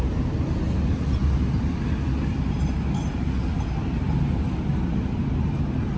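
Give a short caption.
A large yacht's diesel engine running as she manoeuvres out of the berth: a steady low rumble.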